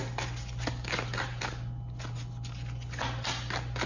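A tarot deck being shuffled by hand, hand over hand, making a run of quick, irregular papery clicks and slaps, with two louder slaps about three seconds in.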